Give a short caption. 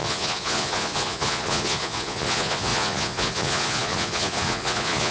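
A wrecked front-loading washing machine running a spin with a brick loaded in its drum. The drum bangs and clatters continuously and rapidly, so far off balance that the machine shakes itself apart.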